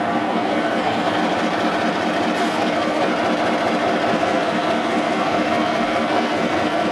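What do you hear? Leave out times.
EMD 12-567C twelve-cylinder two-stroke diesel engine of a 1956 NOHAB-EMD locomotive idling steadily, with an even, unchanging beat.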